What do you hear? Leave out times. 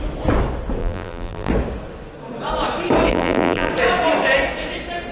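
Coaches and spectators shouting during an amateur boxing bout, with several sharp thuds of boxing gloves landing.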